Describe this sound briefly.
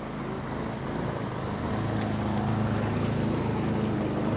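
Shallow floodwater running over the ground.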